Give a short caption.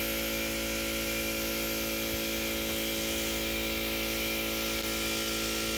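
Air compressor running with a steady hum under the hiss of a gravity-feed spray gun spraying paint.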